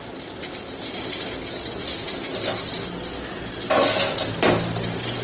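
Saucepan of lemongrass tea simmering on a gas burner over a low flame: faint bubbling and crackling, with two short knocks about three and a half and four and a half seconds in.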